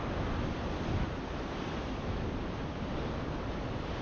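Ocean surf breaking and washing against shoreline rocks, a steady noise of swell, with wind buffeting the microphone.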